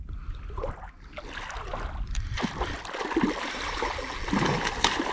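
Hooked pike thrashing and splashing at the surface of shallow water as it is played in, with irregular gurgling splashes growing louder after a second or so.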